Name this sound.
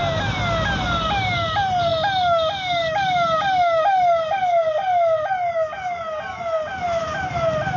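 police siren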